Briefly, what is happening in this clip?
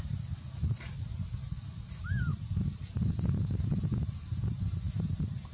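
Insects buzzing in a steady, high-pitched drone over a continuous low rumble.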